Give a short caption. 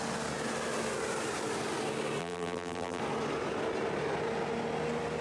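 Heavy diesel trucks driving past one after another, engines running, with loud multi-note air horns blasted again and again.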